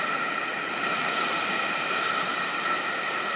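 Steady outdoor background hiss with a faint, even high hum running through it, and no distinct event.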